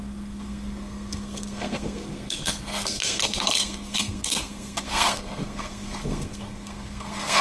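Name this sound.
wooden ramps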